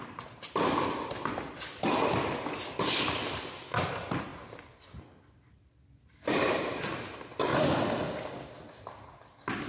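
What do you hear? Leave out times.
A tennis rally.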